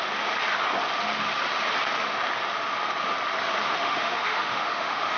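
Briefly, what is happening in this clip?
Courgette curry cooking down in a pan on a high gas flame, a steady hiss with a faint steady hum under it, as the water it released cooks off.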